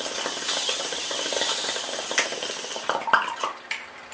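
Glass water bong bubbling with a steady hiss as a hit of cannabis is drawn through it, fading after about three seconds into a few short faint sounds.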